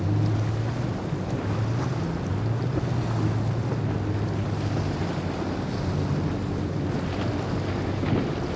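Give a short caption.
Powerboat engines running at speed, a steady drone under the rush of wind, waves and spray.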